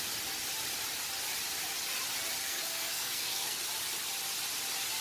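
Steady rushing hiss of water pouring down the rock face of a large man-made waterfall.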